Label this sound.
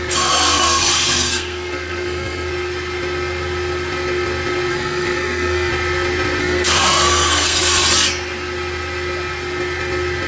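power tool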